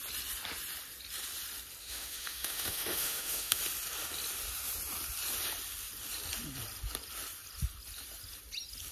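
Cut green fodder stalks rustling and crackling as they are gathered and tied into a bundle by hand, with a few short snaps and soft thuds.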